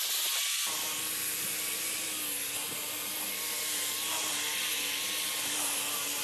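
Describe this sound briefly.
Angle grinder with a sanding disc running against rusty metal, sanding the rust off an old electric motor's cast-iron housing and rotor, with a steady high whine over the scouring noise.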